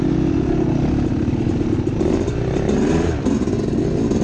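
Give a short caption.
Dirt bike engine running on a wooded trail ride.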